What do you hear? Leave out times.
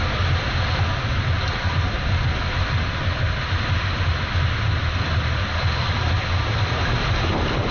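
Water rushing down an enclosed body waterslide tube as a rider slides through it: a loud, steady rush with a deep rumble underneath.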